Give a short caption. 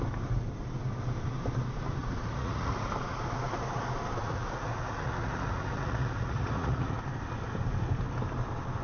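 Steady rushing road and wind noise from a moving car.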